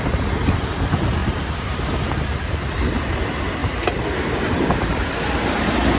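Riding noise from a Hero XPulse motorcycle moving through city traffic: a steady rumble of its engine, road and wind, with the surrounding vehicles mixed in. A single sharp click about three and a half seconds in, and the low rumble grows louder near the end.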